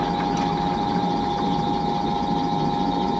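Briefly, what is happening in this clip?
Old South Bend 14½-inch lathe running, taking a spring pass on a large metal flywheel spacer.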